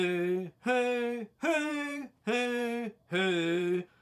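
A man's voice singing five separate 'hoo' notes, each started on the breath without the tongue, the 'honking' articulation for trumpet flexibility practice. The notes step up in pitch and back down, with short gaps between them.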